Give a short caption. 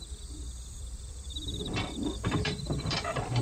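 Small clicks and taps of metal wire and plastic parts as a toy cultivator is hooked onto a miniature tractor, over steady cricket chirping.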